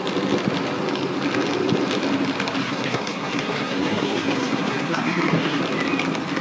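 N gauge model train running past: a faint, steady low motor hum with many small clicks from the wheels on the track.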